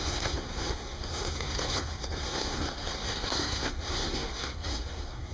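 The shell fabric of The North Face Elephant's Foot half-bag rustles and crinkles as it is pulled up around the body. It is a run of soft crinkles that fades near the end.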